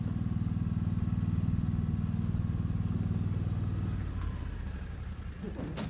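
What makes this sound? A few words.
utility vehicle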